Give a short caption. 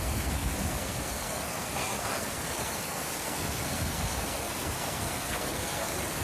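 Fast alpine mountain torrent rushing steadily over rocks, a loud, even roar of white water close by.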